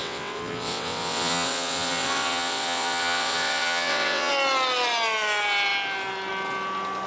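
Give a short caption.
Engine of a Cermark Alley Cat RC pylon racer plane running at high revs in fast flight. Its pitch drops several times as the plane passes back and forth.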